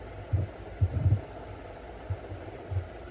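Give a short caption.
Tailor's scissors cutting through suit fabric on a table: a string of irregular snips and thumps with the cloth rustling.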